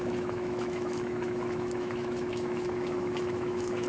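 Pot of rice and red beans simmering in its cooking liquid, a steady fine bubbling and popping, with a steady low hum underneath.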